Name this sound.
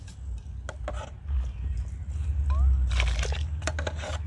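pouring water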